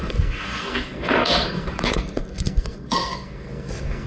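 Handling noises from hands and a small tool working on a deer mount: soft rubbing, then a quick run of light clicks and taps about two seconds in.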